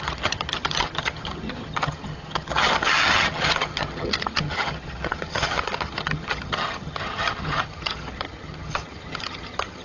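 Lions moving through dry grass: soft rustling and crackling with many small clicks, and a brief louder rustle about two and a half seconds in.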